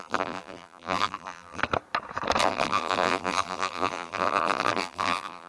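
Irregular crackling and scraping from a camera tucked into a rider's top, rubbing against the clothing and fingers as he cycles.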